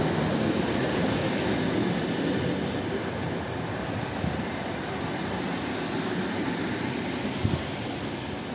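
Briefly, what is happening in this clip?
Suburban electric train pulling into a station.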